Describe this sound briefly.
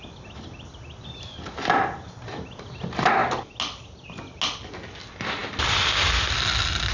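Birdseed poured from a bag into a wooden bird feeder's plexiglass hopper.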